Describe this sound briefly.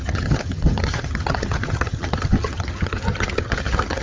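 Footsteps of a walker and a husky on a wet stone path covered in fallen leaves: a steady crackle and crunch of leaves underfoot, with a few louder thuds of footfalls.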